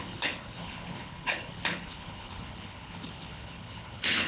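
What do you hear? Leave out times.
Steel spoon knocking and scraping against a brass pan while stirring a thick coconut-and-jaggery filling: a run of irregular clinks and knocks.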